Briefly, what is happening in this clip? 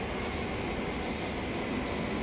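Madrid Metro train arriving in an underground station: wheel-on-rail rumble with the motor whine falling steadily in pitch as it brakes.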